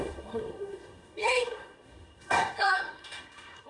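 Two short high-pitched voice sounds, with a single sharp tap between them.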